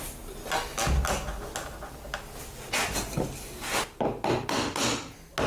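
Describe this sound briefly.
Red oak leg being tapped down into a mortise to seat its tenon: scattered knocks.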